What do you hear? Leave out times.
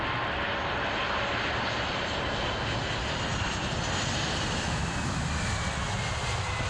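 Boeing 747-400 jet engines on landing: a loud, steady rumble and hiss with a faint whine that slowly falls in pitch.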